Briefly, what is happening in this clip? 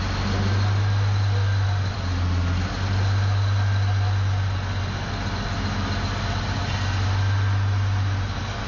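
Komatsu HD785-7 rock truck's big 12-cylinder diesel engine running steadily, its low sound swelling and easing.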